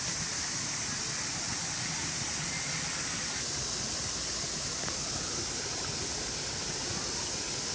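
Water running steadily over a low weir and stream cascade, an even rushing hiss with no breaks.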